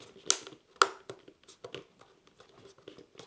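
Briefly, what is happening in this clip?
Sena SRL3 intercom parts and cables being pressed by hand into a Shoei GT-Air 3 helmet's shell and trim: scattered small clicks and rustles of plastic.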